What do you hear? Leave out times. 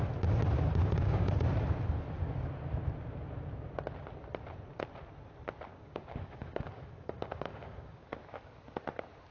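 Fireworks display: a rapid string of bangs and crackles from bursting shells.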